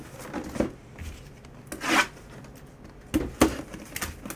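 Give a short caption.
Clear plastic shrink wrap being torn and peeled off a cardboard box by hand: irregular crinkling and crackling with a few louder rustles.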